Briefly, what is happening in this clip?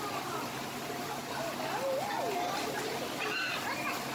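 Children's voices chattering and calling out over running, splashing water at an indoor water-play table, with a steady hum underneath.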